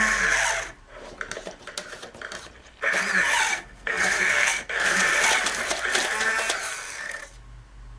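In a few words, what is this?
blender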